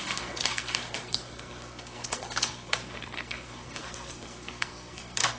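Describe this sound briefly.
Light plastic clicks and scraping from working a laptop's keyboard ribbon-cable connector and handling the loose keyboard.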